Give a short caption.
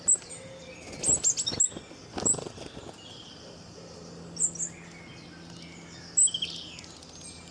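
Small birds chirping and tweeting.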